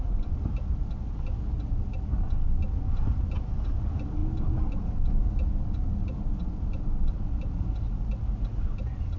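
A car's indicator relay clicking steadily inside the cabin, about two and a half clicks a second, over the low rumble of the car rolling slowly.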